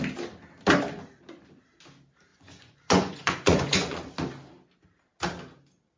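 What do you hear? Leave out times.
Plastic shampoo and toiletry bottles, knocked off a bathtub ledge by a small dog, thunking one after another into the empty tub: about ten irregular knocks, some in quick pairs, with a rattle as they settle.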